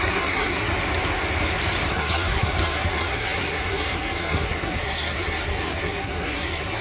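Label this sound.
diesel locomotive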